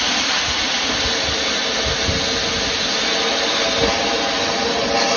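Oxy-fuel cutting torch flame hissing steadily against a rusty steel pipe.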